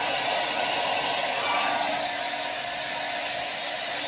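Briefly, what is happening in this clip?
Handheld hair dryer blowing hair dry.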